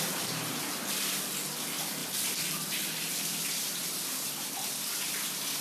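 Water from a hose running steadily over two dogs' wet coats as they are bathed, a continuous splashing hiss.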